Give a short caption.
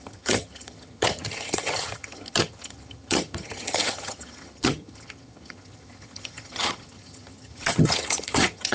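Thick slime with small foam beads being squeezed, pressed and stretched by hand, giving irregular sharp pops and crackles as trapped air pockets burst, with softer squishing and stretching sounds between.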